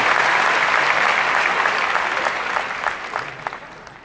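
Theatre audience applauding, the applause thinning to scattered separate claps and fading out toward the end.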